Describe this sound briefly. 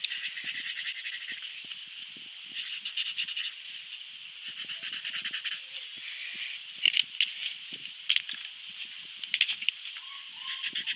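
Felt-tip marker tips scratching across paper in short, quick strokes while colouring.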